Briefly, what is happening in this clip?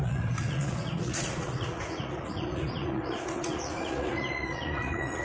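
Small birds chirping in quick repeated calls over a low steady hum.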